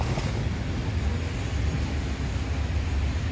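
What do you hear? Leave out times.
Steady low engine rumble with a few faint steady tones above it, holding level throughout.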